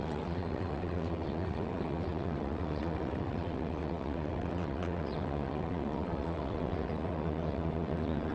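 Diesel lorry engine idling: a steady, even low rumble with no change in pace.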